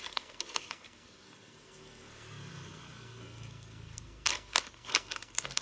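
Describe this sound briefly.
Sheets of dry Korean seasoned laver (roasted seaweed) being crumbled by hand, crackling and crinkling in three spells.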